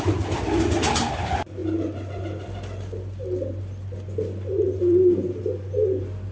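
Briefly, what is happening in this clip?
Domestic pigeon cooing: a long run of low, repeated coos over a steady low hum.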